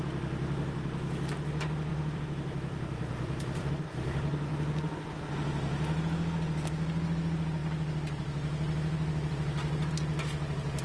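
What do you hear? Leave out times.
Old 4x4 pickup truck's engine running while driving off-road.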